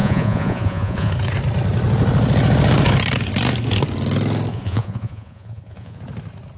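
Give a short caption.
2021 Indian Chief Dark Horse's Thunderstroke 116 V-twin running through a Freedom Performance Radical Radius exhaust.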